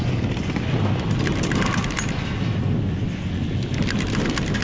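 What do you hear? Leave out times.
Wind buffeting the microphone on a moving chairlift over a low steady rumble.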